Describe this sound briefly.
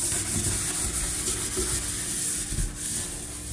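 Metal scouring pad scrubbing a wet stainless steel sink.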